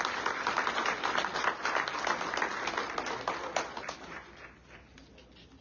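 Audience applauding, many hands clapping at once, fading out about three and a half to four and a half seconds in.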